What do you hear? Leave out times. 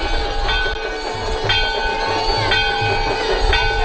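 Temple aarti instruments.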